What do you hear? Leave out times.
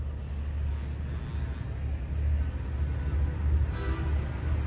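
Semi trucks in a convoy rumbling past with their horns blowing.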